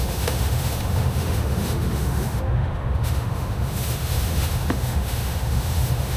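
Steady low rumble of an idling truck engine, with a faint hum above it and a couple of single light clicks.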